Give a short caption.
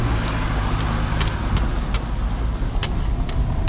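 Off-road 4x4 engine running at low speed, heard from inside the cab as it drives over a rough dirt track, with knocks and rattles from the vehicle.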